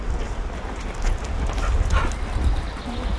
Vallée de la Pétrusse, Luxemburg - walking along the canal
walking along a canal in Vallée de la Pétrusse, the valley within the city
(Olympus LS5, Primo EM172)
Luxemburg City, Luxembourg, 5 July, 20:45